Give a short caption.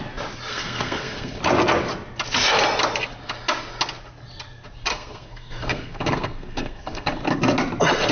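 Irregular clicks, scrapes and light knocks of hand-tool work as a mounting bolt is worked into a rivnut behind the heater unit under the dash; the bolt keeps going in cross-threaded, in a rivnut thought to be stripped.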